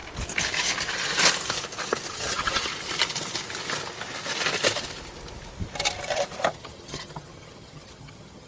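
Irregular rustling and crackling close to the microphone, dying down about seven and a half seconds in.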